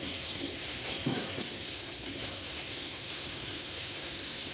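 Water from a pull-down kitchen faucet running into a plastic tub over a seasoned turkey, filling it to soak: a steady hiss that starts abruptly as the tap is turned on.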